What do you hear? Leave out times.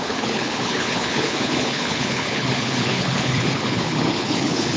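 O gauge model trains running on three-rail metal track: a steady rolling clatter of metal wheels and electric motors.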